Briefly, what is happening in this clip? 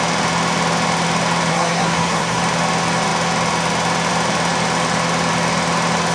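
Film projector running: a steady mechanical whir with a constant hum that does not change.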